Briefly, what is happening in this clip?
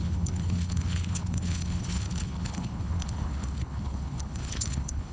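A dog's footsteps on a concrete sidewalk: scattered light ticks of claws and rustles of dry leaves.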